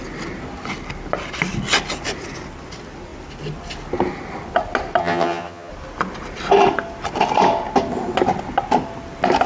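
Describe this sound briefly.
Irregular clinks, knocks and rubbing as an aluminum block and wooden packing strips are fitted into a small bench vise and clamped, some knocks with a short metallic ring.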